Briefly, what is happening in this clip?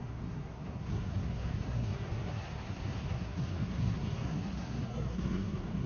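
A car's engine running as the car drives through a parking garage.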